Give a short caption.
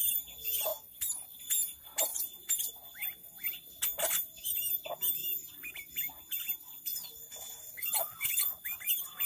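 Sooty-headed bulbul (kutilang) singing in full voice: a busy, varied run of short sharp chirps and quick whistled notes, one after another.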